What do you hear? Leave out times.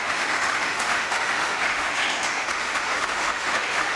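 A large crowd applauding.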